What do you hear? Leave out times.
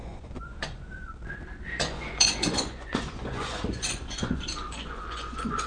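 A dog whining, a thin wavering tone, and giving a few short yelps, among scattered knocks.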